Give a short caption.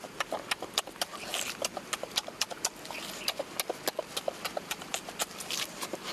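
Close-up eating sounds of a person biting and chewing cooked pig leg: a fast run of wet lip smacks and chewing clicks.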